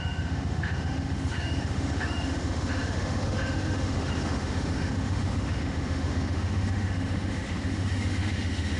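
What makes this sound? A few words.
passenger train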